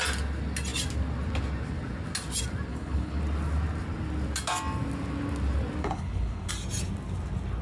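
Metal spatulas scraping and tapping on a flat steel griddle while an egg sheet is folded around a toast sandwich. There are about half a dozen short scrapes and clinks, one ringing briefly about four and a half seconds in, over a steady low hum.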